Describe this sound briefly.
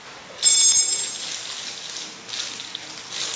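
Plastic bag of model-kit parts being handled and opened: crinkling and rustling.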